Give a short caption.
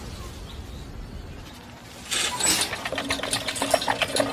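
A hamster exercise wheel spinning fast.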